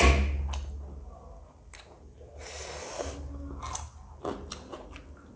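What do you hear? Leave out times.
Close-miked chewing and slurping of spicy noodles and momos, with a few sharp clicks.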